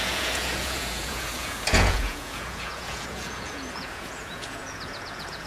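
Outdoor ambience with a low, steady rumble, broken about two seconds in by a single loud, short thump; afterwards faint high bird chirps.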